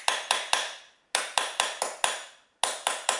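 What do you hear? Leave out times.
Ball-peen hammer striking a steel disc on a homemade metal stump dishing anvil, dishing the disc.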